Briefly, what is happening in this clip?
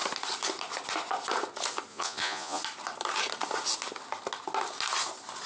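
Folded sheet of 80 g/m² office paper crinkling and crackling in the hands as an origami boat is slowly turned inside out. Irregular sharp crackles come throughout.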